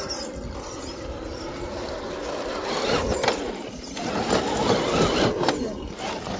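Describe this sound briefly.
Electric motor and geared drivetrain of a 1/10-scale RC rock crawler whining, rising and falling in pitch with the throttle as it crawls up a rocky slope.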